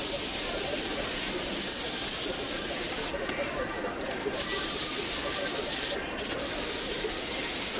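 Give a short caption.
Airbrush spraying paint onto a T-shirt.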